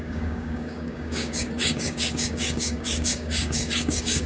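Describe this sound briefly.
Rapid, rhythmic puffs of air from a hand-squeezed rubber bulb air blower (Tim Holtz blowing tool) being pumped to push wet alcohol ink across the paper. The puffs come in two runs.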